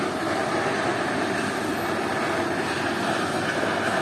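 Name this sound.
background noise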